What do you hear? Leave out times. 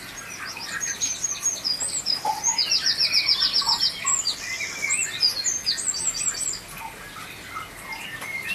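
Several small birds chirping and singing: many quick high chirps and slurred whistles.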